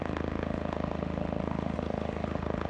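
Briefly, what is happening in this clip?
Air-ambulance helicopter approaching and descending to land on a helipad, its rotor and turbine running with a steady low beat.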